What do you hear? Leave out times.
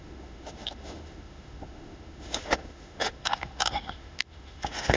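Pencil scratching along a steel ruler on a pad of graph paper as straight lines are drawn.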